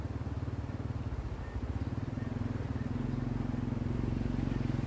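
A vehicle engine running steadily, a low pulsing rumble that grows slowly louder.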